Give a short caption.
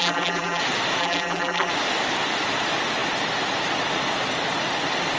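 Typhoon wind and driving heavy rain, a loud, steady rushing noise that does not let up.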